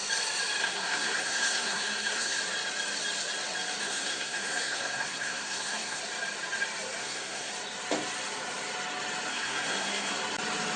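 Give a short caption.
Electric power tool running on wood.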